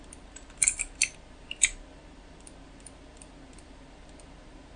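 Computer mouse button clicks: a quick cluster of about four sharp clicks between one and two seconds in, then a few faint scattered ticks.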